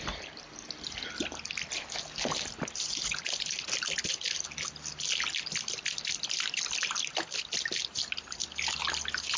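Water from a garden hose splashing and trickling over the plastic-welded patch on a polyethylene kayak hull, in a leak test of the repair. The splashing patter starts in earnest about a second in.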